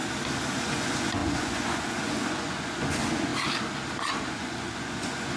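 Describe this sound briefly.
Knife scraping and smoothing fish paste while shaping a kamaboko on its wooden board, with short scrapes and a handful of sharp taps of the blade on the plastic cutting board.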